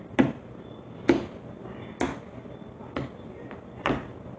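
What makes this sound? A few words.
slime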